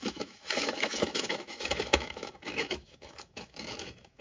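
A paper US dollar bill rustling and scraping as it is handled and slid into a clear plastic binder envelope, with fingers rubbing on the plastic sleeve: a run of short scratchy rustles, with a sharp tick about two seconds in.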